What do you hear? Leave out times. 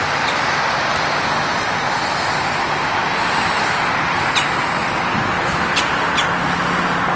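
Outdoor field ambience: small birds chirping in brief calls over a steady hiss.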